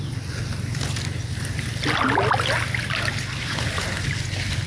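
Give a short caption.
Irregular splashing and sloshing in shallow paddy water.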